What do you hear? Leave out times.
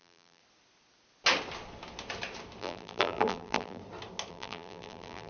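Metal pots, pans and utensils clattering and clinking during kitchen work, with a steady low hum underneath.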